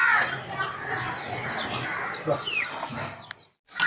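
A short falling call at the start, then faint, scattered chirping bird calls over a low background hum. The sound cuts off to dead silence shortly before the end.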